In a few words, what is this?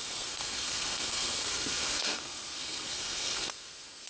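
ambient noise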